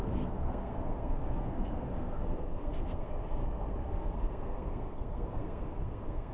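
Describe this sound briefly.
Airbus A400M's four Europrop TP400-D6 turboprop engines on final approach to land: a loud, steady rumble.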